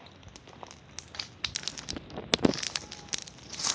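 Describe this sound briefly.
Small campfire of dry twigs crackling with scattered sharp pops, mixed with crunching and rustling of dry leaves and sticks being handled.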